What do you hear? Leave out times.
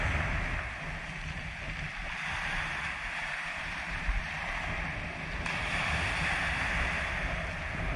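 Small sea waves breaking and washing up a pebble beach.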